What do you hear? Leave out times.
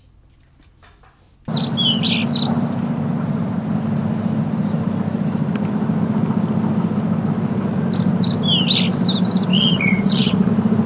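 A few sharp knocks of wooden panels being fitted into furniture.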